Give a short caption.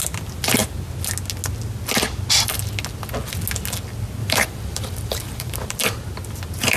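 Thick, glossy clay slime being stretched, folded and pressed by hand.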